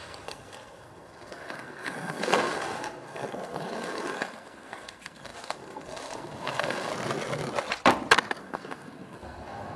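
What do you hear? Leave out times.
Skateboard wheels rolling over pavement, the noise swelling and fading as the board passes, with sharp clacks of the board popping and landing.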